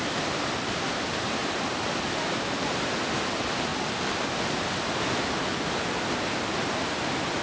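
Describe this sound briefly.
The Rhine Falls, a large river waterfall, with white water pouring over rocks in a loud, steady rush that never breaks or changes.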